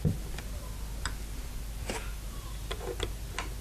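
Plastic Cobi building bricks being handled and pressed onto a model: a few scattered small clicks and taps, with a dull knock about a quarter second in.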